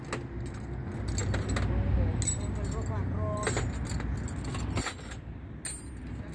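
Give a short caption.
Small metal pieces clinking and rattling as they are handled, in many short irregular clicks over a steady low rumble, with faint voices in the background.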